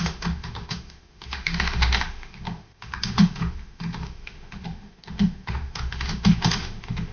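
Typing on a computer keyboard: quick, irregular runs of keystrokes broken by short pauses.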